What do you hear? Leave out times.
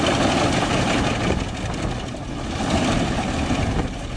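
Engine of a wood chipper running steadily.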